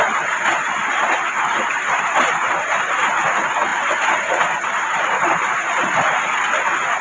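Steady hiss of heavy rain falling, with faint scattered clicks and rustles of cane strips being handled for basket weaving.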